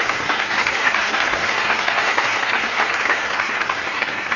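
Large audience applauding, a dense steady clapping that eases off slightly near the end.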